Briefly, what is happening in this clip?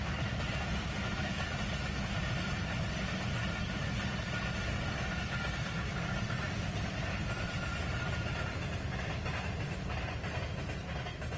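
Passenger train passing.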